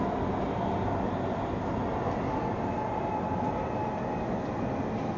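Tokyu 3000 series electric train running between stations, heard on board: a steady rumble of wheels on rail, with a faint high tone that drifts slightly lower midway.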